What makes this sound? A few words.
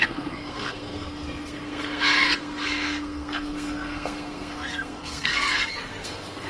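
bird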